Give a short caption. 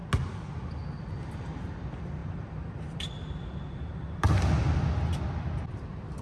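A basketball bouncing on the hardwood court of a large, empty arena.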